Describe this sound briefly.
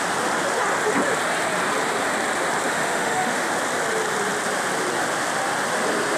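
Steady heavy rain, an even hiss that does not let up, with faint voices of people talking underneath.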